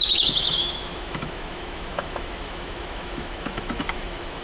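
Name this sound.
songbird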